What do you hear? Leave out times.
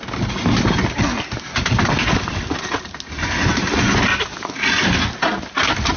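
A wooden arch frame being dragged out from under a dry stone bridge: wood scraping and grinding against stone and ground.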